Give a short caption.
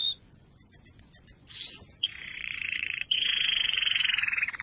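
Domestic canary singing in phrases of fast rolling trills and rattles, with short pauses between them.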